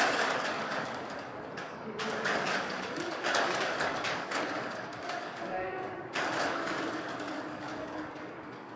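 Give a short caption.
Indistinct voices, too unclear to make out words, with scattered light knocks and movement noise.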